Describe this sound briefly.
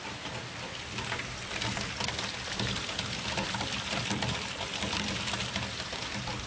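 Steady heavy rain.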